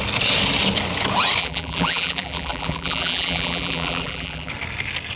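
Radio-controlled toy car driving over dry fallen leaves: rustling and scraping with short rising motor whines, fading as it moves away near the end.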